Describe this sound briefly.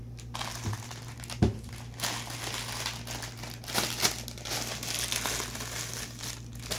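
Clear plastic packaging bags crinkling and rustling in irregular handfuls as curly hair bundles are pulled out of them.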